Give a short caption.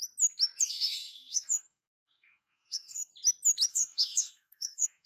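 Orange-headed thrush (kemade) singing hard: rapid runs of short, sharp, high 'cit' chirps in bursts, mixed with scratchy twittering, with brief pauses between phrases.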